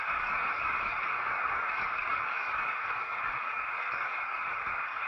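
Audience applauding, a dense and even wash of clapping that is louder than the lecturer's voice, heard through an old audiocassette recording.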